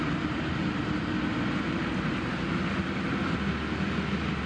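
Volvo XC40 T5 engine and exhaust running at a steady cruise, a constant drone with no revving, over the hiss of tyres on wet asphalt.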